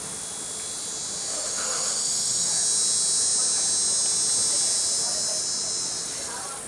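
Insect chorus outdoors: a high-pitched, many-toned drone that swells up over a few seconds and fades away again near the end.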